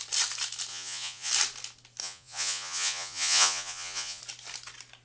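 Foil trading-card pack wrapper crinkling as it is torn open by hand, in a run of rustling bursts, the loudest about three and a half seconds in.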